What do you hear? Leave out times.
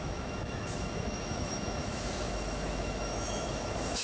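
Empty coal hopper cars rolling by with a steady grinding rumble and thin, steady wheel squeal, broken by two short bursts of high hiss.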